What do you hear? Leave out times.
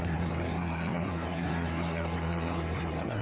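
Diesel engine of a canal workboat running as the boat passes close by, a steady low pulsing note.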